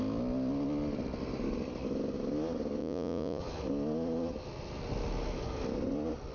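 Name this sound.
motorcycle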